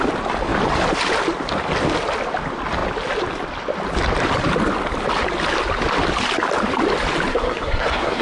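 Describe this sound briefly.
Lake water lapping and splashing against a moving kayak's hull in small, irregular splashes. Wind buffets the microphone now and then as a low rumble.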